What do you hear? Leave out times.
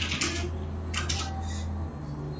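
Computer keyboard and mouse clicks: a few scattered clicks.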